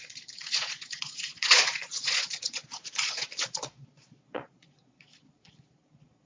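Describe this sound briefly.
A foil Upper Deck hockey card pack being torn open.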